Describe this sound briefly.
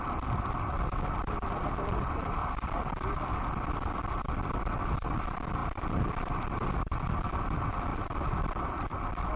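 Steady, loud rush of wind on the microphone mixed with tyre and road noise from riding along a paved street.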